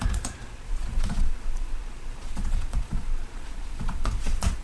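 Typing on a computer keyboard: scattered, unhurried keystrokes, with two louder key presses in quick succession near the end.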